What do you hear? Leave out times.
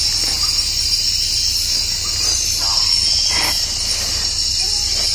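Steady, dense high-pitched chorus of rainforest night insects, with a few faint, brief rustles from a person climbing through tree branches.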